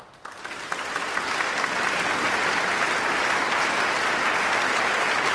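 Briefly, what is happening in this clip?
A concert audience applauding after a solo piano piece ends.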